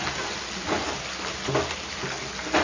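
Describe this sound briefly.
Salted fish pieces frying in hot oil in a frying pan: a steady sizzle.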